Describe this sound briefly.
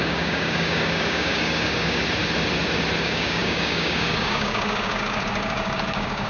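Heavy road-paving machinery running.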